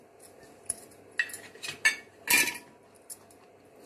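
A metal utensil clinking and tapping against a stainless-steel mixer-grinder jar: about five separate clinks, the loudest about two and a half seconds in with a short metallic ring.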